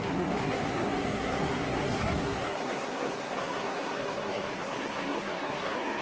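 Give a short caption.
Snowmelt-swollen mountain river rushing over boulders in whitewater rapids, a steady, loud roar of water.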